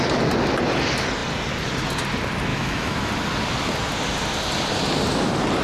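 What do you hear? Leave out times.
Police car driving past on a wet road.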